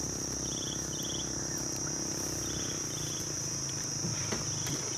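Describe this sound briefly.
Steady high-pitched insect chorus from the grass field.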